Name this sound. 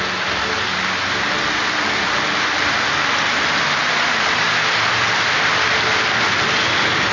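applause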